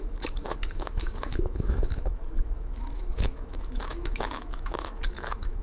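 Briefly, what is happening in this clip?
Close-miked chewing and biting of braised beef bone marrow and the meat on the bone: a dense run of wet clicks and crunches, with a metal spoon scraping marrow out of the bone.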